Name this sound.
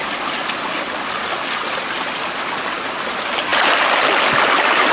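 stream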